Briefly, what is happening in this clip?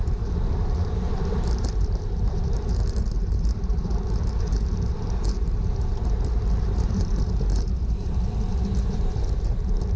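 Wind rushing over the microphone of a GoPro mounted on a racing bicycle at speed: a loud, steady low rumble, with scattered sharp ticks and clicks through it.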